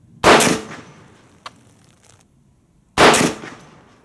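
Two shots from a CMMG Anvil semi-automatic rifle in .458 SOCOM, about three seconds apart, each dying away over about half a second. A faint short click comes between them.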